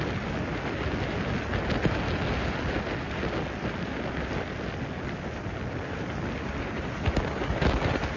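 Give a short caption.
Heavy wind buffeting the microphone aboard a moving boat: a loud, steady rush of noise with a few sharper thumps.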